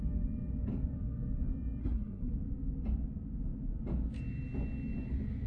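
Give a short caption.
Tram running along the track, heard from on board.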